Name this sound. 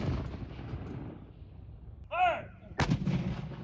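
cannon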